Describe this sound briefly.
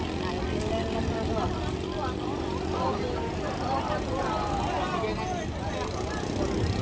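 Steady drone of small 7 hp boat engines racing, mixed with many overlapping voices of onlookers talking.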